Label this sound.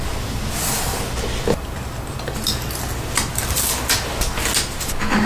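trim router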